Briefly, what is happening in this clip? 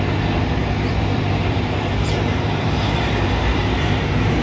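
Jet airliner engines running at taxi power.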